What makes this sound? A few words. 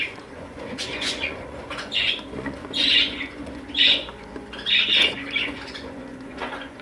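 budgie chicks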